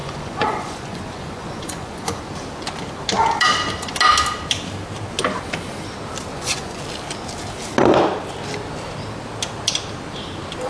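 Metal clicks and clinks of a socket wrench being worked on the 12 mm bolt that holds an automatic transmission dipstick, with a quick cluster of ringing clinks about three and a half seconds in and a single louder knock about seven and a half seconds in.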